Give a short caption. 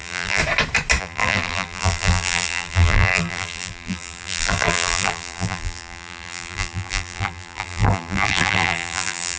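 Steel open-end spanner clinking and knocking against a bolt and the surrounding metal in a car's windscreen cowl as the fastener is turned: irregular clicks and knocks.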